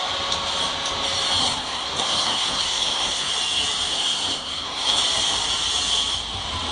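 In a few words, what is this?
stone rasping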